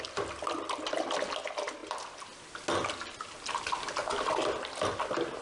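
Water with Star San sanitizer being stirred and sloshed with a spoon in a plastic fermenting bucket, with irregular splashes as the spoon churns the foaming solution.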